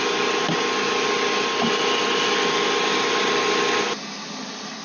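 Vacuum cleaner with a hose attachment running steadily, with a steady whine in it and a sharp knock about two thirds of a second in. It cuts off abruptly a little after four seconds, leaving a quieter hum.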